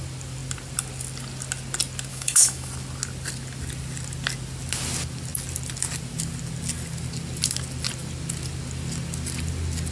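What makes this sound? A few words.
clicks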